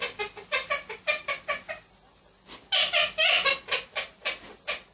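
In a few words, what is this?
parakeet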